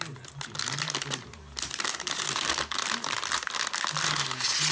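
Metallized anti-static bag crinkling and rustling in quick, irregular crackles as a graphics card is drawn out of it and the plastic is pulled off, loudest about four seconds in.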